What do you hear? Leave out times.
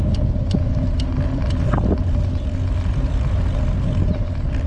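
Steady low rumble and hum of a vehicle on the move, with frequent small clicks and rattles throughout.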